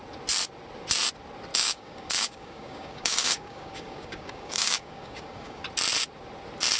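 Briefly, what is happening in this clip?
Welder laying a run of short tack welds on clamped sheet-metal body panels.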